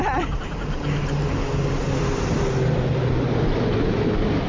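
Wind and movement noise rumbling on the microphone of a camera carried while running. A motor vehicle's steady engine hum runs under it from about a second in for a couple of seconds.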